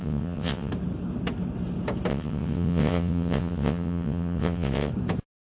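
Steady low hum of a car heard from inside the cabin, with scattered sharp ticks over it; the sound stops abruptly near the end.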